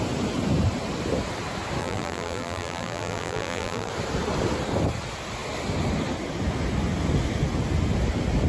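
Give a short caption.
Heavy surf breaking over rocks and washing as foam, a continuous rumbling hiss of water, with wind buffeting the microphone.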